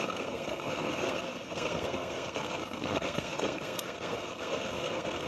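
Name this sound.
radio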